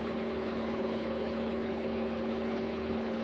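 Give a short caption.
Excavator diesel engine running at a steady speed, a constant hum that holds its pitch throughout.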